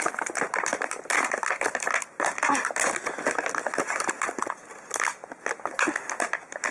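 Clear plastic blister packaging crinkling and crackling as it is pried open by hand: a quick, irregular run of sharp crackles.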